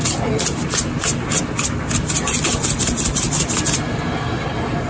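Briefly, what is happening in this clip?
Metal spoon shaking red pepper powder over bean sprouts in a glass bowl.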